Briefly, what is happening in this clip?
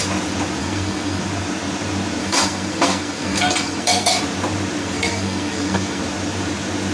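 Steel ladle and utensils clinking and scraping against an aluminium pressure cooker and steel dishes: scattered metallic clinks.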